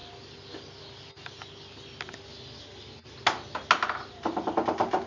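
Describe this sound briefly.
Wooden plank door with a black iron thumb latch being opened.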